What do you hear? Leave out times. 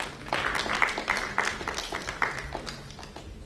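A small audience clapping.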